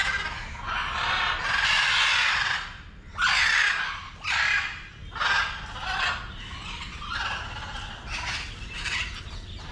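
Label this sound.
bird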